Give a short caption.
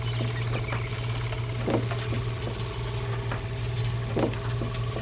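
Small DC electric motor of a miniature strawberry crusher running with a steady hum.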